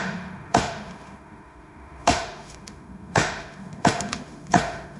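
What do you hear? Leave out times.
Hatchet chopping a branch laid across a log chopping block.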